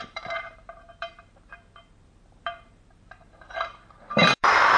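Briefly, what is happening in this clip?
Light metallic clinks and taps from the freshly cast aluminium plaque being handled in the sand mould.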